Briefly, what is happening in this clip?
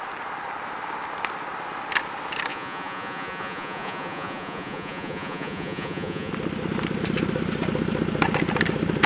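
Toyota Supra's twin-turbo 2JZ-GTE straight-six through a 3.5-inch VeilSide exhaust.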